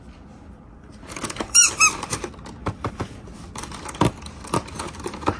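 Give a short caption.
A squeaky toy being squeezed in quick runs of high squeaks.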